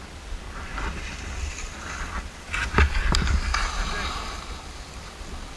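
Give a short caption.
Skis scraping and hissing over crusty snow as a skier carves past close by.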